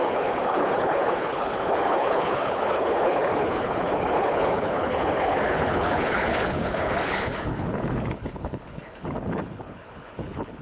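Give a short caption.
GO Transit bilevel commuter train passing close by at speed.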